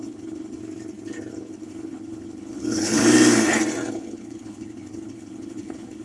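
Engine of a van stuck in mud running steadily, then revved hard for about a second, two and a half seconds in, as it tries to pull out of the mud hole, before dropping back.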